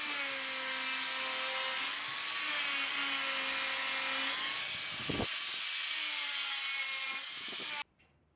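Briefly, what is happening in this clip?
Handheld electric sander with a round pad running against wood, a steady motor whine whose pitch dips slightly as it is pressed into the work.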